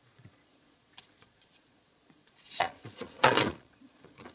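Plastic handling noise from the Samsung RS21DCNS ice maker module and its wiring connector being worked loose by hand: a few faint clicks, then two louder scrapes and rattles about two and a half seconds in.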